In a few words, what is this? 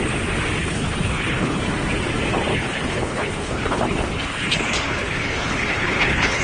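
motorbike traffic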